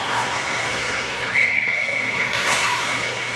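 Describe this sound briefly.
Ice hockey play: sharp knocks of puck and sticks.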